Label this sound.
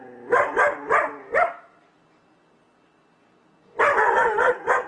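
dog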